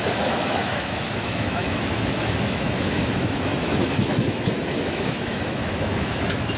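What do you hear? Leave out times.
A Class 66 diesel locomotive hauls a freight train past at close range, its engine and wagon wheels running loud and steady.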